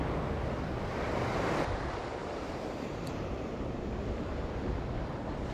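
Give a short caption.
Rough-sea surf breaking and washing over the rocks of a breakwater, rising and falling in swells, with wind buffeting the microphone.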